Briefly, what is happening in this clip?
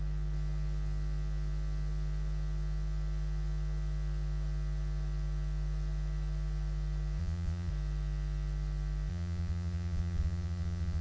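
Steady electrical mains hum, a low hum with a ladder of fainter higher buzzing tones above it, unchanging throughout.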